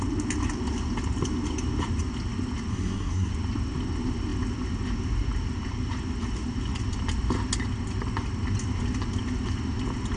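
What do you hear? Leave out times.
Mother cat purring steadily while nursing her newborn kittens, a low continuous rumble, with faint scattered clicks over it.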